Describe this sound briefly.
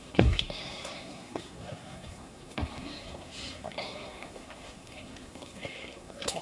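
Eating instant noodles: forks clicking and scraping in paper ramen cups, with wet chewing and slurping. There are a few dull knocks on the tabletop.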